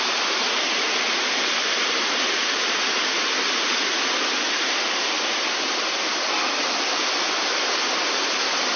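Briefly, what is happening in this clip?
Waterfall: water pouring down a rock face and splashing, a steady, even rushing.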